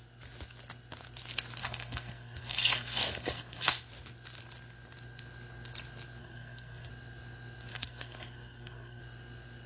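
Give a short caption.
Brown cardboard and paper packaging torn open and crinkled by hand.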